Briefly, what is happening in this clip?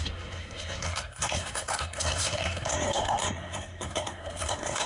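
A quick, irregular run of light clicks and taps from small balls being tossed, caught and knocked together in a child's hands.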